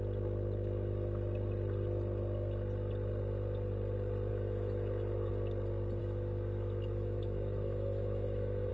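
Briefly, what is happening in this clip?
Steady low hum from the aquaponics tank's running equipment, heard through the water.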